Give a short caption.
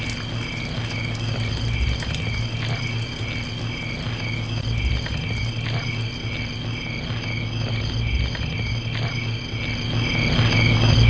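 A steady chorus of insects such as crickets: high, rapidly pulsing trills that run without a break over a low steady hum.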